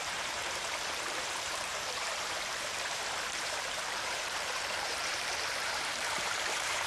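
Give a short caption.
Shallow creek water running over flat bedrock in a riffle: a steady, even rush of flowing water with little low rumble.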